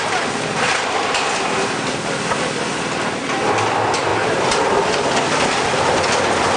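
Fire-fighting at a smouldering fireworks shed: a loud, steady rushing hiss with scattered crackles and knocks.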